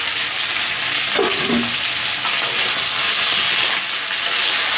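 Chicken pieces and potatoes sizzling as they fry in a kadai while a spatula stirs them, scraping through the pan, with a couple of sharper knocks of the spatula on the pan, about one and a half seconds in and near four seconds.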